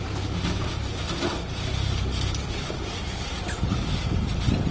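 Colt diesel dump truck's engine running steadily as the truck moves, with a few knocks near the end.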